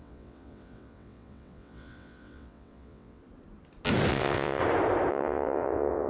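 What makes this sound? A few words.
gunshot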